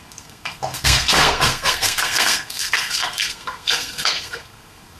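Air-filled plastic packaging being pulled off a fishing rod: a run of crinkling and rustling with sharp clicks, starting about a second in and dying away near the end.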